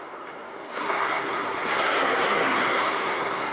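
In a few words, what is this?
ocean waves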